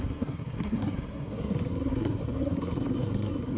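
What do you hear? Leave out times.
Enduro motorcycle engine running and revving.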